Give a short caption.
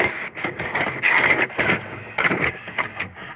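Videocassette recorder loading and starting to play a VHS tape: a run of mechanical clicks and clunks over a steady hiss.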